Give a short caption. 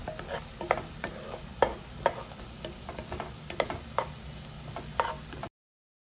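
Food being stirred in a frying pan.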